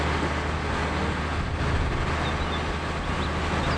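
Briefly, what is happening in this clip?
Diesel engine of a DAF truck-mounted concrete mixer running steadily with a strong low hum, while its hydraulic conveyor boom folds down.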